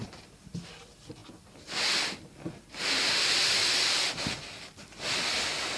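Large cardboard carton being slid up off an inner cardboard box, cardboard scraping against cardboard in three strokes, the longest about a second and a half.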